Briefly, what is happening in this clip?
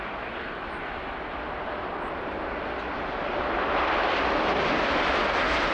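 Boeing 787-9's Rolls-Royce Trent 1000 jet engines on a landing: a steady engine sound on final approach.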